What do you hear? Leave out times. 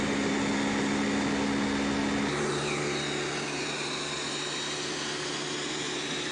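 Ninja countertop blender running at high speed, blending leafy greens, apple and water into a green juice.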